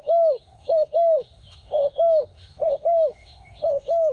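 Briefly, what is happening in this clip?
Spotted dove cooing.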